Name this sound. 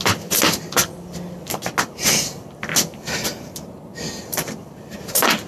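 jump rope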